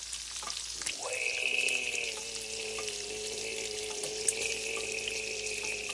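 Bacon frying on an electric grill plate: a steady crackling sizzle with small pops. From about a second in, a steady held tone sounds over it and stops near the end.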